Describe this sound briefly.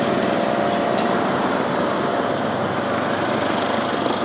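Steady street traffic noise of passing vehicle engines and tyres.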